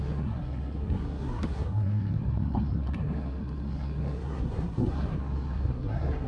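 Steady low rumble of wind buffeting the microphone over a boat's engine running at idle.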